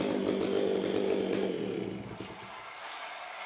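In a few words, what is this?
chainsaw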